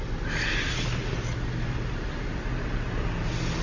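Steady low hum of a Jeep's engine idling, heard from inside the cabin, with a brief soft hiss about half a second in.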